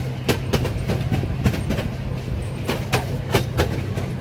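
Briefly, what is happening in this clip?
Small amusement-park train running along its track, its wheels clacking at uneven intervals over a steady low hum.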